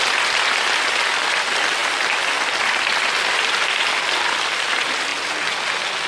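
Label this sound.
applause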